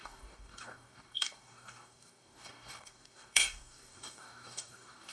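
Cutlery clinking and scraping against a dish of food during eating, with two sharp clinks, one about one and a half seconds in and a louder one about three and a half seconds in, among softer clicks.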